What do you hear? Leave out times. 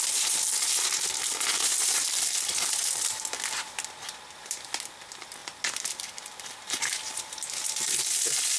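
Blu-ray packaging being handled close to the microphone, crinkling and rustling unevenly.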